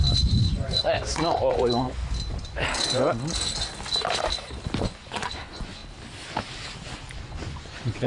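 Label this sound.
microphone noise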